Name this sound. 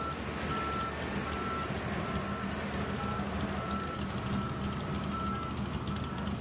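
backup alarm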